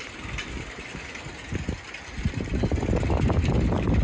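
Low rumble and buffeting while riding a bicycle, with wind on the microphone, turning louder and gustier a little past halfway.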